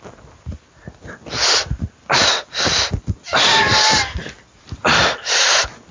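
A man breathing hard and forcefully while bench pressing a barbell: a run of about seven loud, noisy puffs and gasps with the strain of each rep, starting about one and a half seconds in.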